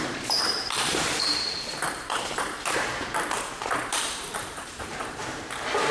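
Table tennis ball clicking sharply off paddles and the table in a rally, echoing in a large gymnasium, with two short high squeaks about half a second in. The clicks come more sparsely after the point ends.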